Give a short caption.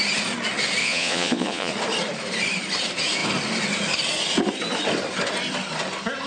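Radio-controlled monster trucks launching and racing: motors whining as they rev up and down, with tyres scrubbing and squealing on a hard tile floor.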